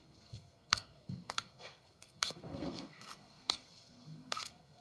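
Knife blade tossing chopped mango pieces in a stainless steel bowl, with soft squishing and a sharp metallic click about once a second as the blade strikes the bowl's side.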